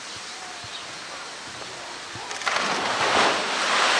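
Polar bear diving into a pool: a big, loud splash of water begins about two-thirds of the way in and carries on to the end, after a quiet start.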